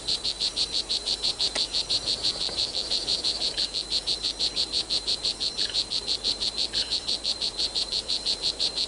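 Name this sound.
frog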